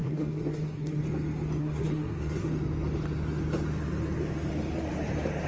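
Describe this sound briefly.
Pakistan Railways passenger train coaches rolling past along a platform, with a steady low hum throughout. The sound swells as the train's power van.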